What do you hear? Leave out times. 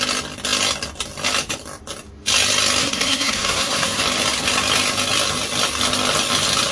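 High-voltage fractal (Lichtenberg) burning arc hissing and crackling with a steady electrical hum as it burns into soaked Sapele wood, switched on and off by a foot pedal.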